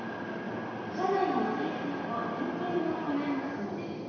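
Odakyu VSE Romancecar electric train rolling slowly into the platform, a steady running noise with a thin constant tone over it.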